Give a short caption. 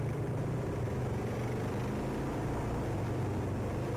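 Off-road motorcycle engine running under way on a dirt trail, its pitch rising and falling gently with the throttle, over a constant rushing noise.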